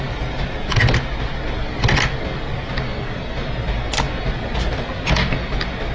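A few separate computer keyboard keystrokes, four clicks spread over several seconds with the loudest a little past the middle.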